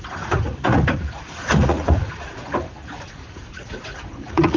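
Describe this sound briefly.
Water slapping against the hull of a small boat, in irregular splashes and knocks.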